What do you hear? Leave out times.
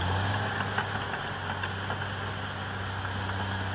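Caterpillar D6R XL crawler bulldozer's diesel engine running hard while the dozer pushes through brush and felled trees.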